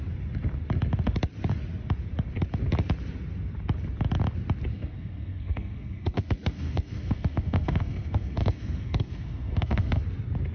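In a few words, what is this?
fireworks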